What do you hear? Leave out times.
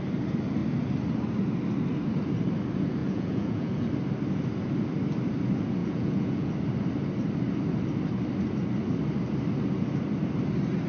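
Steady low cabin rumble inside an Airbus A320-200 on its landing approach: engine and airflow noise heard through the fuselage, unchanging, with no bumps or thuds.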